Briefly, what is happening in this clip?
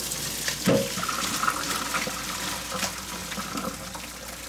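Hot pasta cooking water pouring from a pan into a plastic colander in a stainless steel sink, splashing and draining away.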